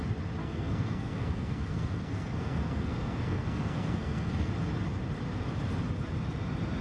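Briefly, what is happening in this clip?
Steady jet engine and airflow noise heard inside the cabin of a large airliner climbing after takeoff.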